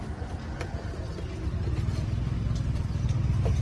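A motor engine running, a steady low rumble that grows louder about halfway through, with one light click about a second in.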